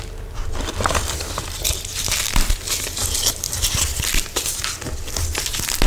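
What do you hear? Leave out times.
Dyed Chalklate gym chalk blocks crushed by hand: steady gritty crunching and crumbling, broken by sharp snaps as chunks break, several of them loud.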